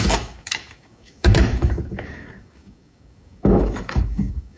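A power drill's whir cuts off right at the start, followed by a few light clicks and two knocks, about a second and a half and three and a half seconds in, of tools and parts being handled during a chainsaw teardown.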